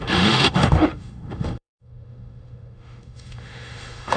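Broken steel slide-out cable being pulled out from behind the pulleys, scraping and rattling for about a second. After a cut, a steady low hum, with a few sharp clicks near the end as a cardboard box is handled.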